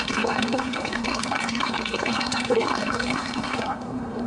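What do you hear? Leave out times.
Water running from the outlet of a home-made copper-pipe water heater into a bucket.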